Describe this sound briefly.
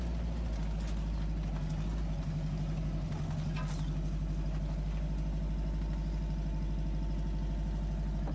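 An off-road van's engine running steadily as it drives along a forest track, heard from inside the cab.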